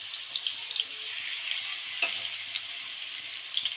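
Yogurt-marinated chicken pieces frying in hot oil in a nonstick kadhai: a steady sizzle with scattered pops and crackles, and one sharper crack about two seconds in.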